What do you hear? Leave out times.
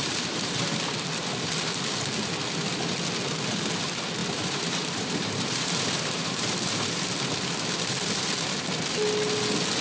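Rain pelting the roof and windshield of a moving car, heard inside the cabin, mixed with steady tyre and road noise on the wet highway.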